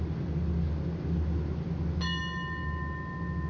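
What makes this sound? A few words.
train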